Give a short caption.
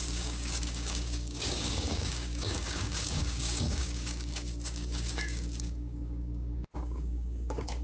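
A hand in a disposable plastic glove tossing garlic chives and sliced onion with red chilli seasoning: the glove crinkles and the wet vegetables rustle and squish in irregular handfuls.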